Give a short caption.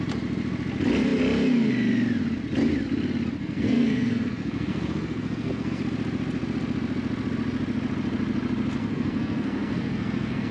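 Yamaha Ténéré 700's parallel-twin engine being started.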